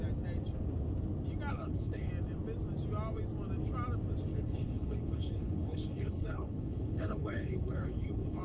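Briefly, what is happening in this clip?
Steady low road and engine rumble heard from inside a car cruising at highway speed, with a voice talking faintly over it.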